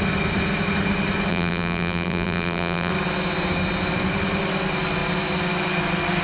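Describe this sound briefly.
DJI Flamewheel F550 hexacopter's brushless motors and propellers droning steadily in flight, heard close up from the onboard camera, the pitch wavering slightly with throttle changes over a constant hiss.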